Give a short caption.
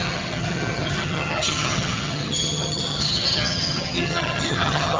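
Live basketball game in a large gymnasium: a basketball bouncing on the hardwood court among players' voices calling out, all echoing through the hall.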